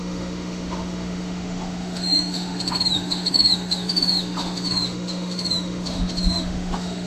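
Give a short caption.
Nest-camera microphone audio at a bald eagle nest at night: a steady hum with scattered soft clicks and ticks.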